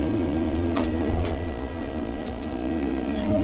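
Cat 309 mini excavator's diesel engine running steadily under hydraulic work, with one sharp crack about half a second in and a few lighter clicks after it.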